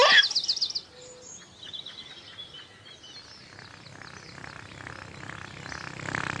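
A baby's short giggle with bending pitch just after the start, then faint birdsong chirps. Over the second half a low, buzzing, pulsing drone swells up.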